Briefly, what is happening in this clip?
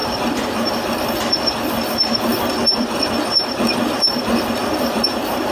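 Metal lathe running a thread tap as a makeshift hob, the tap cutting worm-wheel teeth into a steel gear blank that it turns: a steady metal-on-metal grinding with a faint high whine.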